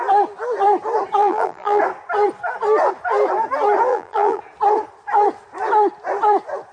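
Bear hounds barking steadily at a treed black bear, an even run of about three barks a second: the tree bark that says the bear is up a tree.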